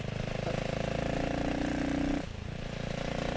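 A 600 cc single-cylinder engine of a CCM Spitfire Six motorcycle pulling under way through twin exhausts with the baffles still in. The engine note breaks briefly twice, at the start and about two seconds in, as the bike picks up speed.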